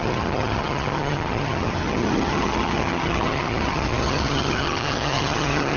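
City street traffic: cars driving through a junction, with a black London taxi passing close near the end, its engine and tyres swelling to the loudest point of the sound.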